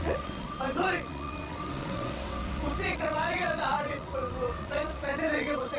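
A man wailing and crying out in fear, his voice rising and falling, over the low steady hum of a car engine.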